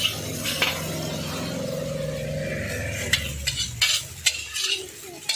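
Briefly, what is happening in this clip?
Metal spatula scraping and clanking against a steel wok as noodles are stir-fried over a sizzle of hot oil.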